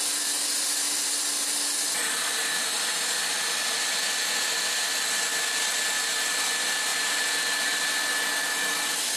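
Hot-air plastic welding gun blowing steadily while round polypropylene filler rod is fed through its speed-welding nozzle: a steady rushing hiss of air with a thin, constant high whine.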